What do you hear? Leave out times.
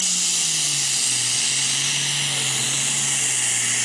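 Case Super Farm pulling tractor's turbocharged diesel engine running hard under load as it pulls the sled.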